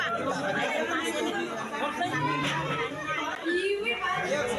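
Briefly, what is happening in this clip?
A crowd chattering, with many voices talking over one another at once.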